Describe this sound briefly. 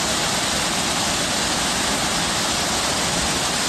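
Burney Falls, a 129-foot waterfall, heard close up from its plunge pool: a steady, dense rush of falling water and spray.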